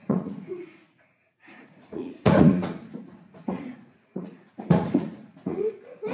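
Two hard thumps about two and a half seconds apart: a large inflatable exercise ball being hurled and slamming into its target.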